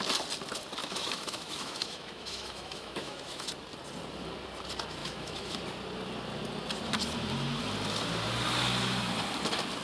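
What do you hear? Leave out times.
Rustling and crackling of cardboard boxes, paper and plastic bags being rummaged through by hand.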